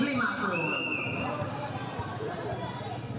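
Spectators' voices talking and calling out courtside, with one high held note about a second in.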